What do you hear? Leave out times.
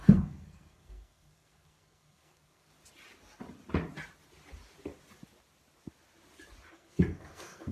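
Hamster cage being put together and filled by hand: irregular knocks, clatters and rustles as parts and items are set in place.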